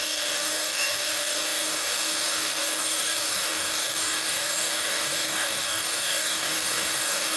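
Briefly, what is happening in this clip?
Silca 007-A portable key duplicating machine running steadily, its electric motor and cutter wheel spinning with a constant hum and hiss.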